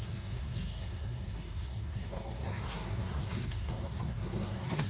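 Insects droning steadily at a high, even pitch, over a low constant rumble, with a few faint clicks.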